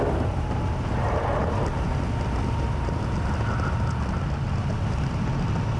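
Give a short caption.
Two-seater go-kart running at speed: its motor gives a steady whine whose pitch slides down and back up several times, over heavy wind rumble on the kart-mounted microphone.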